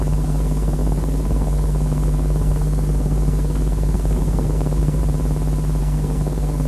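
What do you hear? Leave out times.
Steady low electrical hum with a faint high tone above it, unchanging throughout and with no other sound.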